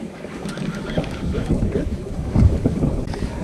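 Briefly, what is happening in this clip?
Wind buffeting the microphone over a steady low rumble, with scattered clicks from a multiplier boat reel being cranked against a fish that is pulling down.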